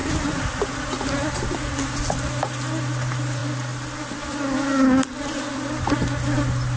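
Honeybees buzzing around an opened hive, a steady hum with bees flying close past the microphone. A couple of sharp clicks cut through, about five and six and a half seconds in.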